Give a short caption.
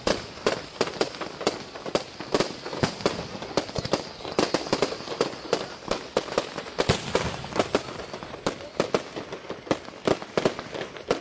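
Fireworks display going off in a dense barrage.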